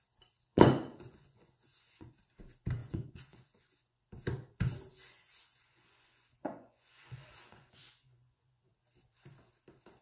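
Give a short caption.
Marble rolling pin rolling out shortcrust pastry on a floured countertop.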